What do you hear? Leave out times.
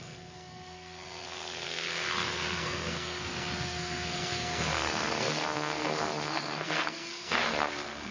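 Gaui Hurricane 550 electric RC helicopter in flight: the whine of its Scorpion brushless motor and drive gears with the whoosh of its 503 mm rotor blades. The sound grows louder and fainter several times as the helicopter moves about overhead.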